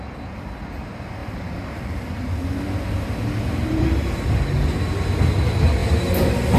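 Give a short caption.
A JR 211 series electric multiple unit pulling out and accelerating past. The traction motors whine, rising in pitch, over a growing rumble.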